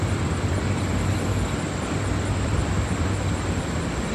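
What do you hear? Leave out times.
Boeing 747-400 freighter passing high overhead: the steady, distant low rumble of its four jet engines.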